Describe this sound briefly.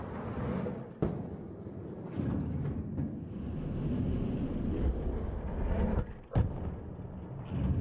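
Die-cast monster trucks rolling and clattering down a plastic race track: a loud, continuous rumble with a few sharp knocks.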